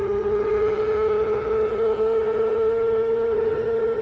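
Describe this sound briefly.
2019 Yamaha R6's 599 cc inline-four engine through an Akrapovic Evolution Racing exhaust, running at very high revs under way.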